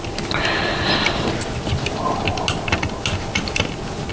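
Irregular small clicks and taps of tweezers and component leads against a perforated circuit board held in a clamp, with a brief scraping sound about half a second in.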